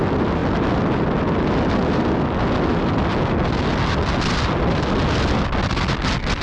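Strong, blustery wind buffeting the microphone: a loud, steady wind noise.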